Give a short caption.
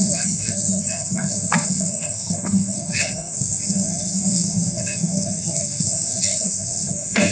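Chopped tomato, onion and garlic sizzling in a non-stick frying pan over a steady hum, with a spatula stirring and scraping against the pan, giving scattered short scrapes and clicks.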